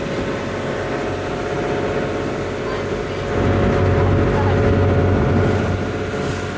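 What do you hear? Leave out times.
Charter boat's engine running steadily under way, with the wash of its wake.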